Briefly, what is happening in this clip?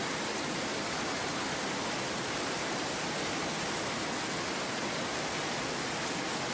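Steady rush of whitewater rapids: a river churning through large standing waves.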